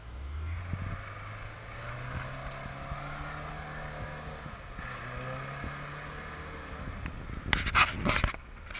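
Toyota pickup's engine revving while the truck is driven through a deep muddy pond: the revs climb about half a second in, hold, dip and rise again midway, then ease off. Two short loud rough noises come near the end.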